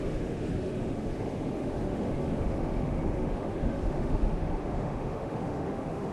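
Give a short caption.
Rushing, swelling water noise heard underwater through a GoPro's waterproof housing.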